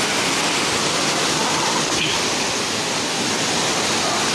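Waterfall rushing steadily as water cascades over rock ledges.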